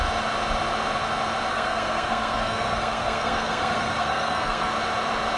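Electric heat gun blowing steadily: a constant rush of hot air over a low, even motor hum, held on a 7mm bullet connector to melt solder onto a phase wire.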